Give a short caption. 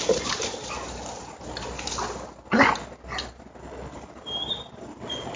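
A German shepherd playing fetch on dry leaves: scuffling and rustling as the ball is thrown and the dog dashes off after it.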